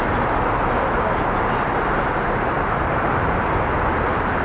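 Steady rushing of flowing creek water, an even noise with no distinct events.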